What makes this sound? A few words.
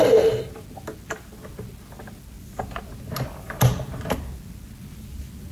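stand mixer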